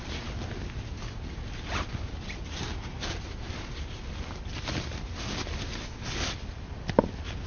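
A nylon fold-up bag being handled and unzipped: scattered rustles and zip-like scrapes, with one sharp click about three-quarters of the way through.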